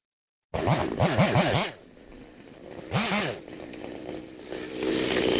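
Goats bleating: a quavering bleat whose pitch wobbles up and down several times, starting about half a second in, then a shorter single bleat a couple of seconds later.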